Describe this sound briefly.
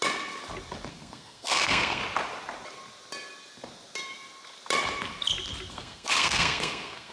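Badminton racket strokes on a shuttlecock in a large, echoing hall.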